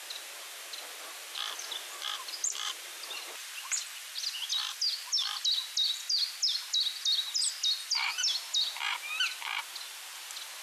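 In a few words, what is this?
bird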